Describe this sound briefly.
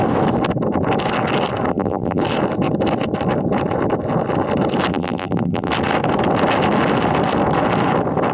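Ocean surf washing over a rocky shore, with wind rushing on the microphone.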